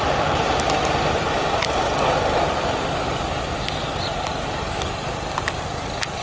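Low rumble of a freight train running away into the distance, fading steadily, with a few sharp clicks scattered over it.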